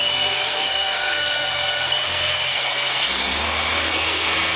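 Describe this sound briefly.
Handheld electric car polishers running against painted bodywork: a steady motor whine over a low hum, cutting swirl marks out of black paint with a cutting pad and compound.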